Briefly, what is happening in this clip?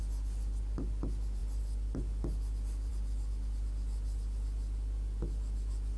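Marker pen writing on a whiteboard.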